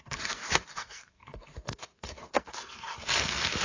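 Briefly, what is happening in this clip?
Plastic packing wrap crinkling and rustling as it is pulled from a cardboard shipping box: a run of sharp crackles and scrapes.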